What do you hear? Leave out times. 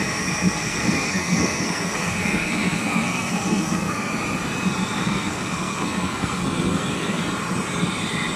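Servo-driven film slitting and rewinding machine running at a steady speed: a low hum with several high whining tones over a hiss.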